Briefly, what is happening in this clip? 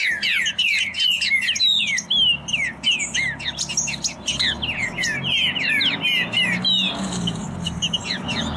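Green-winged saltators (trinca-ferro) singing fast, packed strings of sharp whistled notes.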